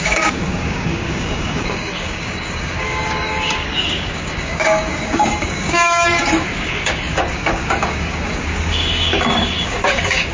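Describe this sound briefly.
Roadside ambience: a steady traffic hum with vehicle horns honking briefly a few times, and sharp clinks of steel serving utensils against steel pots and trays.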